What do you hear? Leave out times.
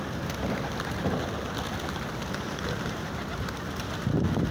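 Wings of a large flock of feral pigeons flapping as they take off and land around food, a steady rustling clatter with many small wing claps.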